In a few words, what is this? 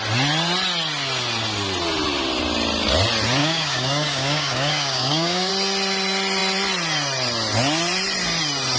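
chainsaw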